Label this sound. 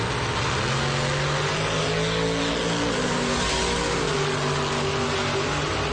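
race car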